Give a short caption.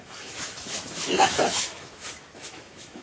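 Young fattener pigs grunting.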